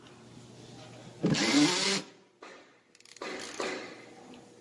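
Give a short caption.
Cordless drill with a number two square-drive bit driving inch-and-an-eighth screws into the wooden panels of a wardrobe unit. It runs in about six short bursts, one per screw, some whining upward in pitch as the screw goes home.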